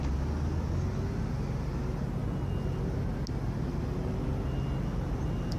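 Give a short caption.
Steady low rumble of distant road traffic, with the faint rising and falling drone of a passing vehicle.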